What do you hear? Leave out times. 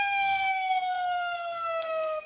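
Skateboard on a concrete floor.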